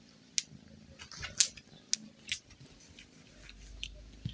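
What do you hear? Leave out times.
A kitten playing with a wire-spring cat toy on a quilt: scattered light ticks and soft rustles.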